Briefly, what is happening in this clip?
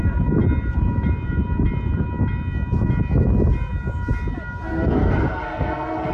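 Low, uneven rumble of an approaching train.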